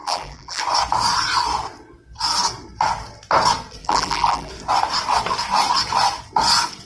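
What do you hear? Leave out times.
A steel spoon mixing a thick rice-flour and coconut-milk batter in a ceramic bowl.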